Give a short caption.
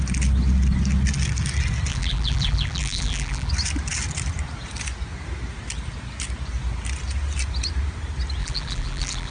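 Small plastic links of a twisting chain fidget toy clicking as it is bent and turned in the hands.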